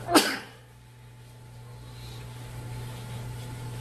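A single short cough from a person, about a third of a second in, over a steady low room hum that slowly grows a little louder.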